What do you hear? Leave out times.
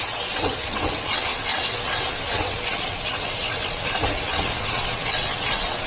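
A spice paste of ginger, cumin, chilli and turmeric sizzling in oil in a metal kadai, with a splash of water just added. A spatula stirs and scrapes it against the pan in many quick strokes; the masala is being fried down until the oil separates.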